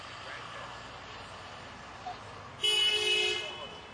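A car horn honks once, a single steady blast just under a second long, about three seconds in, over background voices and a low traffic rumble.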